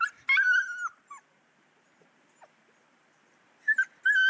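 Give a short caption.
Seven-week-old puppies whimpering and yipping as they play.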